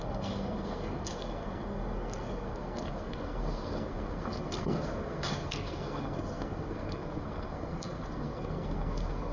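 Close-miked chewing of a mouthful of spicy instant noodles: soft, wet mouth clicks every second or so, with a sharper click about four and a half seconds in.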